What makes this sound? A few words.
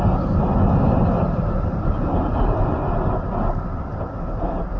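jet airliner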